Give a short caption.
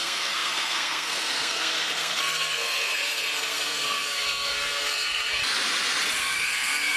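Corded angle grinder running against the steel frame rails of a Chevy P30 motorhome chassis: a steady high whine with grinding noise.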